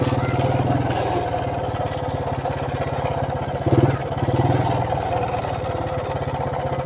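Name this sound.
ATV engine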